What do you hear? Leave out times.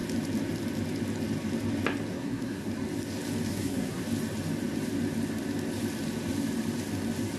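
Ground spice paste of shallots, garlic, dried shrimp and chilli sizzling as it fries in oil in a wok and is stirred with a spatula, over a steady low hum.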